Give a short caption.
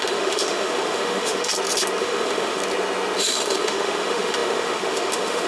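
Small plastic control knobs clicking as they are picked out of a bowl and pushed onto the mixer's potentiometer and switch shafts: a few scattered faint clicks.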